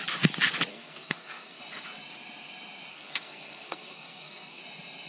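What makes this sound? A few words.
propane burner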